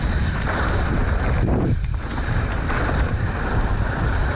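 Wind rushing and buffeting over the microphone of a mountain biker riding downhill, over a steady low rumble of the bike rolling on the trail.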